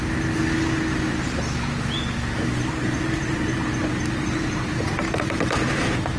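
Outdoor background with a steady low hum and a faint high steady tone. Near the end comes a quick run of about eight sharp clicks or knocks within half a second.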